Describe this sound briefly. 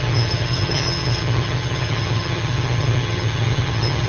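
A steady low hum, with faint light jingles from a cat's feather wand toy a few times as it is dangled and batted.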